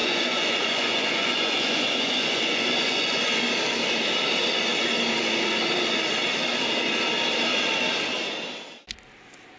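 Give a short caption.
A freight train of empty container flat wagons, hauled by an ÖBB electric locomotive, passes close by at speed.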